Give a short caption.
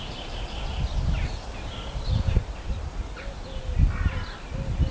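Wild birds singing and calling, a mix of short chirps and warbles.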